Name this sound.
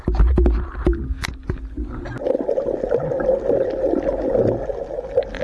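water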